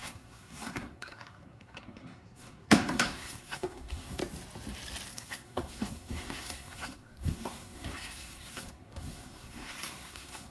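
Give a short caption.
Raw lamb mince being squeezed and kneaded by a gloved hand in a stainless steel tray: wet squishing with irregular knocks against the metal tray.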